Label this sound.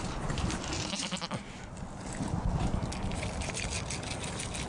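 goat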